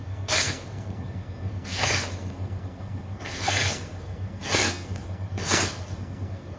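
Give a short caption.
A freshly sharpened cleaver slicing through a hand-held sheet of paper in a sharpness test.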